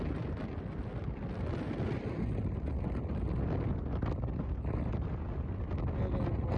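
Strong wind buffeting the microphone in a snowstorm: a loud, steady rumbling roar with small gusty surges.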